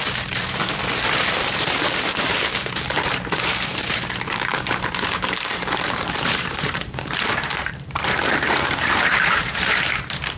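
Thin clear plastic bags crinkling and rustling unevenly as they are handled and opened by hand.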